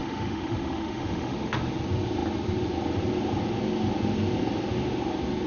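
Oil spinner for fried food, driven by a washing-machine motor, running steadily with a constant mechanical hum. A brief sharp click about one and a half seconds in.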